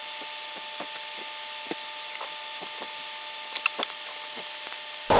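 Small, light clicks and taps of metal tools and tiny antenna parts being handled on a workbench. About five seconds in, a loud, steady hiss comes in suddenly.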